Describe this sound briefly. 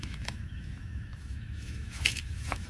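A stick poking and scraping into the loose dry soil of an ant mound: faint scattered crackles and scrapes.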